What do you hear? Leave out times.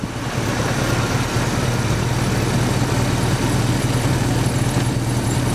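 1983 Suzuki GS1100GK's air-cooled inline-four engine running at a steady cruise.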